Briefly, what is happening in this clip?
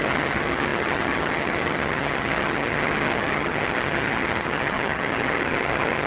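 Steady rush of wind over an onboard camera's microphone on a flying FPV model aircraft, with the drone of its motor and propeller underneath.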